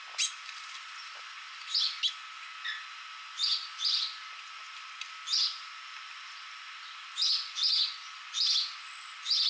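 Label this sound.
house finch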